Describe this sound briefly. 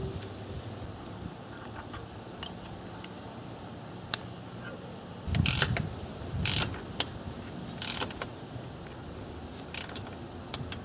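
Parts being handled in a car's engine bay.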